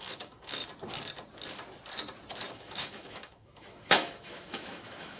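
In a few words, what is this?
ratchet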